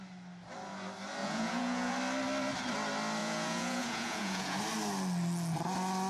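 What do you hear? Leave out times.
Škoda Octavia 1.8 competition car's engine revving hard and dropping back over and over as it accelerates and brakes through a slalom, with tyre squeal in the turns.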